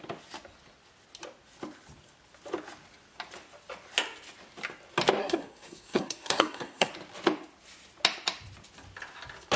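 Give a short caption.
Hard plastic air cleaner cover and housing of a Toyota Prius being fitted by hand, with irregular knocks and clicks as the parts seat and the clips are fastened.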